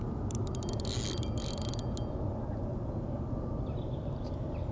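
Fishing reel ratcheting in quick clicks, about half a second to two seconds in, as a hooked carp is played on a float rod, over a steady low rumble.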